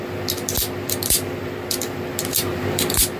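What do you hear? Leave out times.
Demko AD20.5 folding knife's Shark Lock clicking as the blade is worked open and closed over and over: many sharp metallic clicks at uneven intervals.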